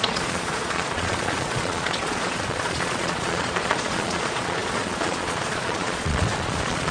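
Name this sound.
rain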